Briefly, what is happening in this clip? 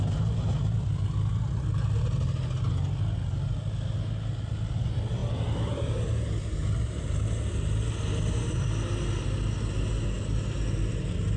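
Diesel engines of JCB 3DX backhoe loaders and a loaded Ashok Leyland dump truck running, a steady heavy rumble.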